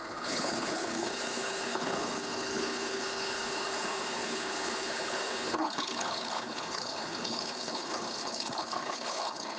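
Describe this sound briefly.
Cordless drill boring a hole through the sheet-steel pinch seam.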